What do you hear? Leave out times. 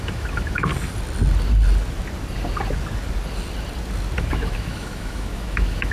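Small choppy waves lapping and splashing against a plastic kayak hull, with a few low thumps of the hull meeting the water.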